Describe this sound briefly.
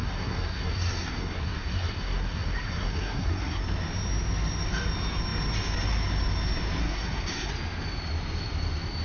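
CSX freight train of enclosed autorack cars rolling past close by: a heavy steady rumble of wheels on rail with scattered clicks at the rail joints.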